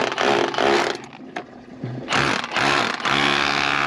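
Milwaukee cordless rotary hammer chiselling concrete off the top of a PVC drain pipe. It runs in three bursts: about a second at the start, a short burst past the middle, and a steady run from just after three seconds on.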